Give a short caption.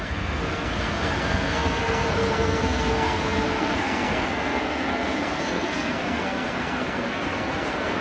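A train running past on the railway line.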